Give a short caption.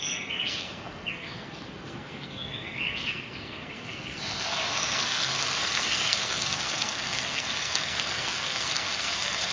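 Beef steak sizzling in hot oil in a nonstick frying pan on a small portable gas stove.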